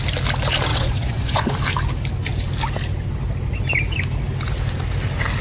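Steady low wind rumble on the microphone by a river, with scattered light clicks and rustles of handling and a short high chirp about three and a half seconds in.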